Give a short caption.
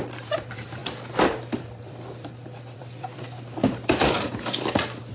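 Cardboard Pokémon card collection box being handled and pried at by someone struggling to open it: scattered taps, knocks and scrapes.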